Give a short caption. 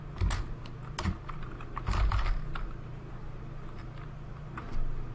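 Unhurried typing on a computer keyboard.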